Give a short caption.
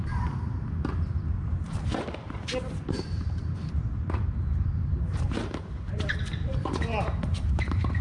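Tennis rackets striking the ball and the ball bouncing on a hard court: a series of sharp knocks at irregular intervals through two points of play.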